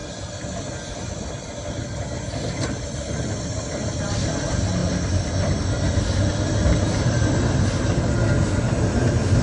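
30-ton steam crane ADM 1091/30 travelling slowly along the track under its own steam, hissing steam and rumbling on the rails, growing steadily louder as it approaches.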